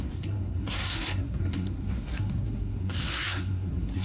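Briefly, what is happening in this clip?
A folding pocket knife slicing through thin cardboard in repeated short strokes at an uneven pace; the blade is not freshly sharpened. A steady low hum runs underneath.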